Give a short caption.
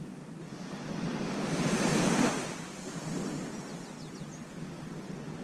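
Surf on a sand beach: waves breaking and washing up the shore.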